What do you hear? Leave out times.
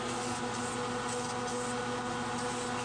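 Aerosol can of clear coat spraying in a steady hiss onto an alloy wheel, over the constant hum of a paint-booth extraction fan.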